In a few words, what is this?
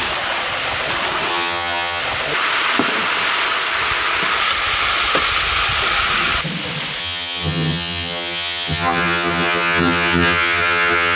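deep frying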